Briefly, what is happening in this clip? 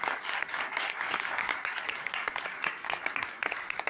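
Audience applauding.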